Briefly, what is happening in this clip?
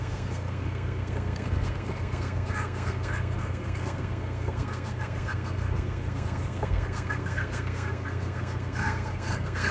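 Pencil shading on paper: faint, scratchy short strokes over a steady low hum.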